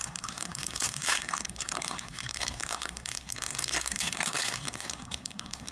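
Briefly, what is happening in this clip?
A Raffaello candy's white twist wrapper crinkling and crackling as it is unwrapped by hand.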